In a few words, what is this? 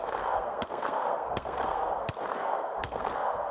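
pistol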